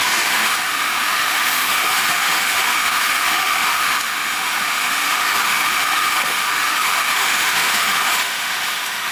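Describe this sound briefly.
Drill press running and drilling through clamped gunmetal connecting-rod brasses.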